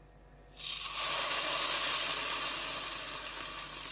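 Vellayappam batter sizzling as it hits a hot, oiled iron pan: a sudden loud hiss that starts a little under a second in and slowly dies down.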